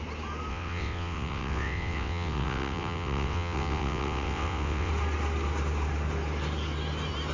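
Fairground ambience: a steady low mechanical hum from the rides, with children's and crowd voices faintly over it.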